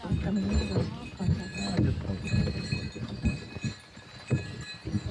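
Scattered, irregular knocks and thumps, the loudest about one and a half seconds in, with faint voices in the background.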